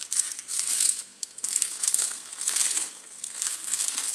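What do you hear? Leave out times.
Aluminium foil crinkling and rustling in repeated bursts as it is handled and peeled back from a slab of sesame candy.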